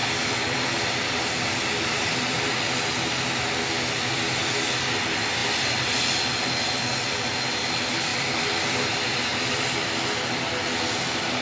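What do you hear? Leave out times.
ATR 72 twin-turboprop airliner taxiing, both turboprop engines running steadily at low power. It is a constant hum of stacked propeller tones with a faint high whine and hiss above.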